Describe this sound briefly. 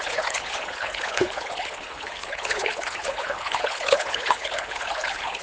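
Water spilling from an inflow spout into a koi pond: a steady, unbroken trickling and splashing.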